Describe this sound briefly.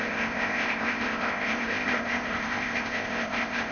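Electric countertop blender running steadily at high speed, whirling eggs, sugar and oil into a liquid batter in its glass jar.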